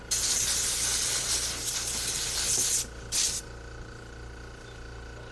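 A pressurized spray hissing into a carburetor's passages to clean them out: one long blast of about three seconds, then a short burst.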